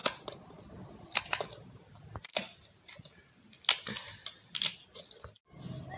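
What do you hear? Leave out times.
Green chillies being snipped into pieces with scissors over a steel bowl: several short, crisp snips at irregular intervals, with pieces dropping into the bowl.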